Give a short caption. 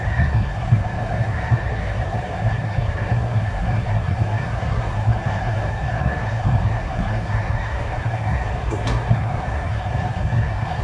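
Inside a passenger coach of an express train running at speed: a steady rumble of wheels on rail, with a faint steady hum of two pitches.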